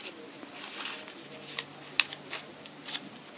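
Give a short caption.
A sheet of origami paper being folded and creased by hand: faint, irregular rustles, crinkles and sharp little snaps of paper as folds are made and pressed flat.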